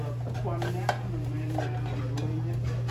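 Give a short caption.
Metal utensils clinking against pots and dishes while food is stirred and served.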